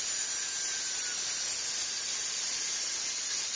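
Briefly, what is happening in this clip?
Handheld electric angle grinders grinding and shaping Narmada river stone, a steady, unbroken high-pitched hiss of the discs on the rock.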